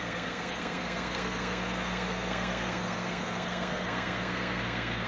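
1989 Jeep Cherokee XJ engine idling steadily, an even low hum that holds unchanged.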